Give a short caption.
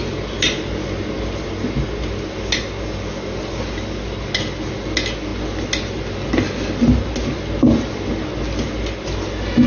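Wooden stirrer knocking and scraping against a stainless steel bowl while rice flour and jaggery syrup are stirred into a dough. Irregular clinks and knocks.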